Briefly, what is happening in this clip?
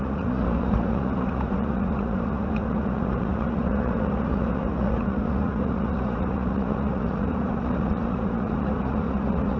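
JCB 55Z mini excavator's diesel engine running steadily as a low drone.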